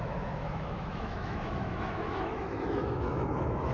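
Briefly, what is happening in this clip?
Motorboat engine running steadily as the boat travels under way, a loud continuous drone with rushing noise over it.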